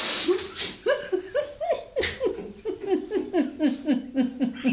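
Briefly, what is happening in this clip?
A person laughing hard.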